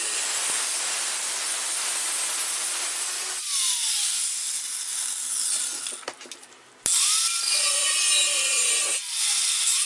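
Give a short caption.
Angle grinder with a cutting disc cutting through a thin stainless steel container with a loud, high-pitched hiss of disc on metal.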